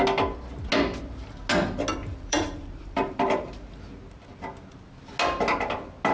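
Wrench working a line fitting at the bottom of an aluminium radiator: a series of sharp metallic clicks and clinks, irregularly spaced with a short pause midway.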